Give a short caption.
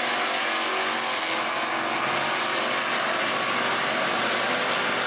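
Stock Eliminator drag cars launching at full throttle and accelerating down the strip.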